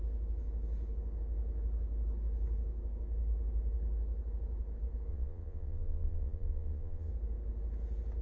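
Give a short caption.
Inside a car's cabin: steady low rumble of the engine and road noise, with a faint even hum above it.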